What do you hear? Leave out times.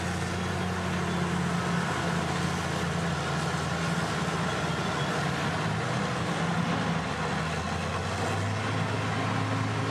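Heavy diesel engines of vintage earthmoving machines running under load, the nearest a Caterpillar motor grader working the ground. A steady, low engine note that rises and falls a little in pitch as the machines work.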